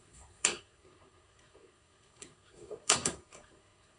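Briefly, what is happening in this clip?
Sparse small clicks and taps from a Phillips screwdriver driving a small screw and a ground wire being fitted on the frame of an Ortur laser engraver.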